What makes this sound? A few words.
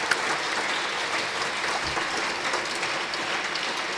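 applause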